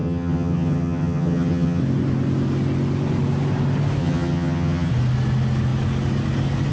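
Heavy truck engine running steadily under load, a low, even drone.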